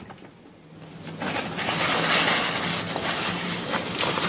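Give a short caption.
Cloth rag rubbing and scuffing over the brass union nut of a diesel injection pump's high-pressure fuel line.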